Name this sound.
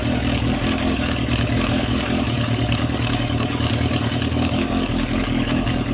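motorcycle engine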